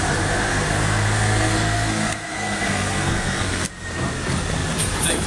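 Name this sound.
traffic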